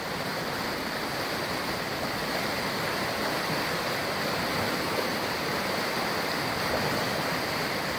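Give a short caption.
River rapids swollen with autumn rain, turbulent water rushing steadily over rocks.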